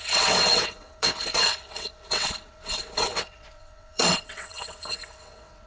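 Two black Savannah kittens play-fighting on a wooden floor: irregular scuffles and scrambles with small clinking sounds, and one sharp knock about three and a half seconds in.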